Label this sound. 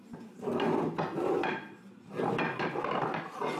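wooden strips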